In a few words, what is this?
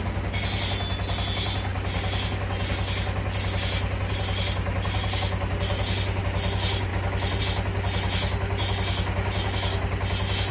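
hand saw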